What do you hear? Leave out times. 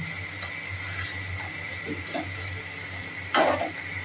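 Metal spatula stirring and scraping a thick masala sauce in a frying pan, with irregular scrapes and clacks against the pan.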